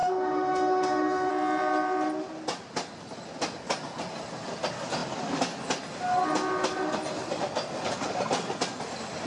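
Passing train: a horn sounds one long blast of about two seconds, then a shorter blast about six seconds in, over the steady clickety-clack of wheels running over rail joints.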